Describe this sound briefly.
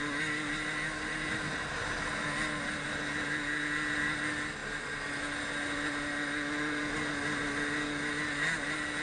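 Fantic 50 Caballero Regolarità's small two-stroke single-cylinder engine running under load on a trail ride, heard from the bike itself.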